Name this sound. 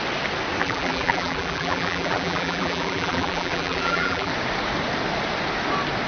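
floodwater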